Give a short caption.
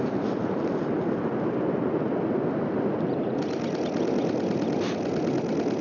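Steady wind noise on the microphone mixed with the wash of breaking surf, an even rushing without any distinct events.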